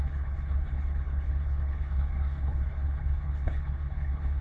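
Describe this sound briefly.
Rotax 912 four-cylinder engine of a PS-28 Cruiser light aircraft running at a steady speed, heard from inside the cockpit as a constant low drone.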